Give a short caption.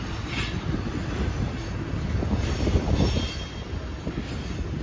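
Freight cars rolling through a rail yard, their wheels clacking over rail joints with intermittent high-pitched wheel squeal, over the steady low rumble of diesel locomotives.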